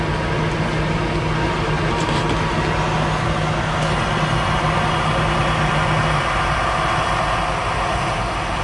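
Peterbilt 389's diesel engine idling steadily, heard from inside the cab. A low, steady hum within the idle cuts out about six and a half seconds in.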